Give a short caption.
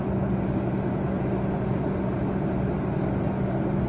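Cabin noise of a McDonnell Douglas MD-88 in flight, heard from inside the cabin: its tail-mounted Pratt & Whitney JT8D engines give a steady low hum under a constant rush of airflow.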